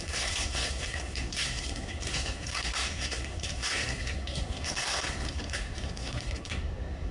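Foil wrapper of a Panini Prizm basketball card pack crinkling and tearing as it is ripped open by hand: an uneven run of sharp crackles, the loudest about five seconds in, stopping about six and a half seconds in.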